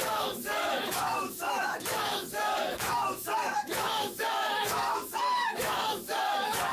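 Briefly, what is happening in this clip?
A group of men chanting a noha in unison, over a steady beat of sharp slaps from hands striking chests in matam.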